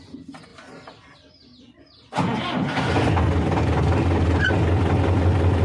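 Belarus 520 tractor's diesel engine started on its electric self-starter, heard from inside the cab. It catches suddenly about two seconds in and then runs steadily at idle with a low, even drone.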